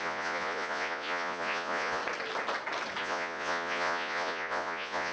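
Audience applauding: many hands clapping at once, steady in loudness.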